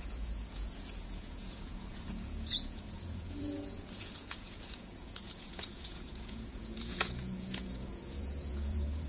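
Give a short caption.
Crickets or other night insects trilling steadily at a high pitch, with faint low rumbling and rustling from handling around the grass nest and a few sharp clicks.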